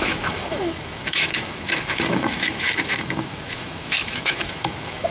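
A kitten's paws scratching and tapping at a round cardboard scratcher toy: irregular scratches and light knocks, the loudest a pair about one and a half seconds in.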